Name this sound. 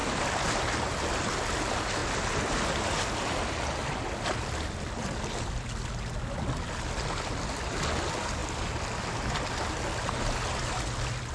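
waves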